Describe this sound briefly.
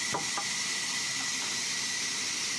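Sawmill band saw running and ripping wooden planks into battens, a steady high-pitched whine and hiss.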